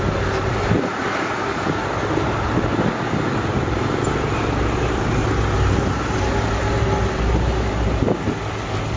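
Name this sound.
heavy machinery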